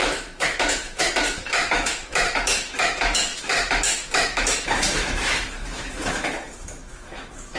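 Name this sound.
chain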